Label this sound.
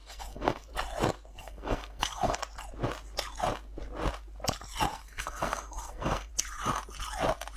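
ice chewing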